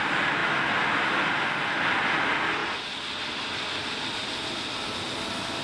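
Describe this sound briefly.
An Airbus H135 P3 helicopter's twin Pratt & Whitney PW206B3 turboshaft engines running, with its main rotor turning on the ground: a loud, steady turbine whine and rotor noise.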